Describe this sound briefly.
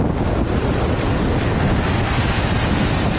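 Wind blowing over the microphone with the steady low rumble of a vehicle travelling along a road.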